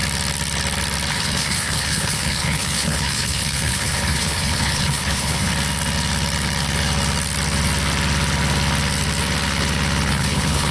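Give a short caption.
Brantly B-2B helicopter's four-cylinder Lycoming piston engine idling steadily on the ground during the warm-up before takeoff.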